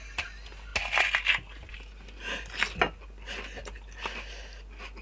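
Raw onion being bitten and chewed, with several crisp crunches in short bursts.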